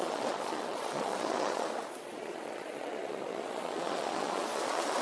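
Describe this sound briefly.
A large shoal of fish leaping out of the water and dropping back, a dense, continuous splashing and churning across the surface that swells and eases.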